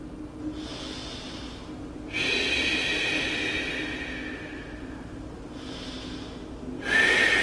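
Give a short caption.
A man's slow, deep breathing, in through the nose and out through the mouth.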